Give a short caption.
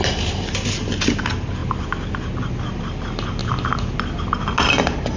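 Plastic spinner cap on a Lasko fan's blade hub being unscrewed by hand. Small plastic clicks and scrapes.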